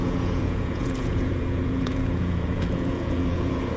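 A boat motor running steadily: a low, even hum with a few faint clicks over it.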